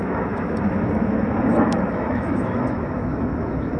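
Steady jet-engine noise from a Blue Angels formation flying over, building slightly as it goes.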